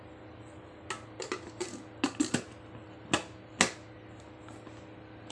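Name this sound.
food chopper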